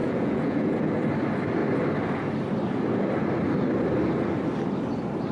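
Polybahn funicular car rolling along its cable-hauled track, a steady rumble that swells a little about three and a half seconds in.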